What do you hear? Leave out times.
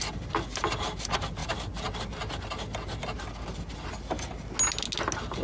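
Light metallic clicks, taps and scrapes as a bolt is started and the belt tensioner bracket is handled in an engine bay.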